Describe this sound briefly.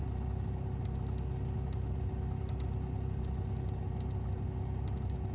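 Cummins ISX 11.9-litre six-cylinder diesel of a 2014 MCI D4500CT motor coach running steadily.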